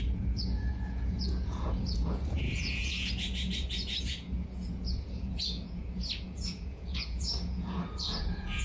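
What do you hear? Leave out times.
Eurasian tree sparrows chirping at a seed feeder: many short, high chirps all through, with a few brief harsher rasps.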